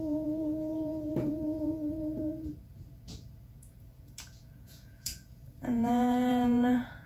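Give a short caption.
Small sharp clicks and taps of jewellery pliers and wire being worked.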